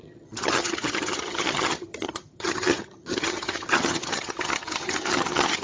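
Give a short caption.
Plastic snack-chip packets crinkling as they are handled and restacked by hand, in irregular bursts with several brief pauses.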